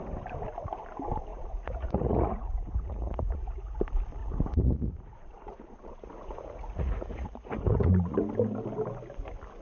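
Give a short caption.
Muffled underwater sound picked up by a camera in a waterproof housing as the swimmer moves: water sloshing and gurgling, with irregular knocks on the housing.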